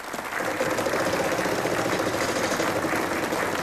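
Game-show prize wheel spinning, its metal pegs clicking rapidly against the pointer flapper in a continuous fast clatter.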